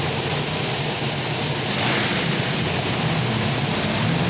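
A large vehicle engine running with a loud, steady drone.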